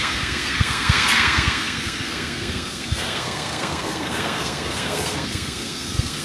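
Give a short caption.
Busy city street ambience.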